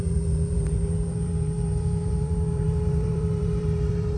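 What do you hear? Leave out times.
Freewing BAE Hawk 70 mm electric ducted fan jet with an XRP 2200kv motor, heard from the ground at a distance, whining at one steady pitch at constant throttle. A steady low rumble runs underneath.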